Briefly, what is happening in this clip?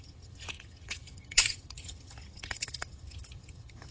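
Close handling sounds of unhooking a bass: scattered sharp clicks and rattles of fishing pliers and the treble hooks of a topwater plug.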